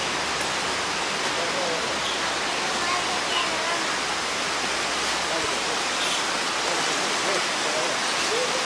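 A river rushing below, a steady, even hiss of flowing water.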